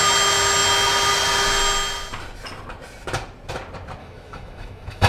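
Cordless drill spinning a sanding drum in a plastic dash bezel, enlarging a power-socket hole: a steady whine with grinding that stops about two seconds in. A few knocks of the plastic bezel being handled follow.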